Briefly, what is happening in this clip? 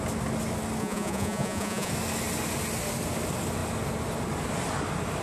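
Road and wind noise of a car driving along, heard from inside the vehicle.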